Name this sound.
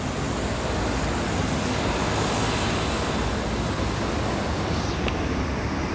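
traffic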